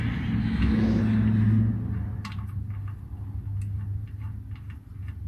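A hiss for about two seconds, then a hand ratchet clicking about three times a second as the oil drain plug is run back into the oil pan. A steady low hum runs underneath.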